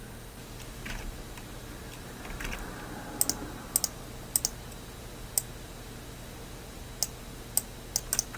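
Scattered short clicks of a computer mouse and keyboard, about eight of them, most in the second half, over a steady low hum.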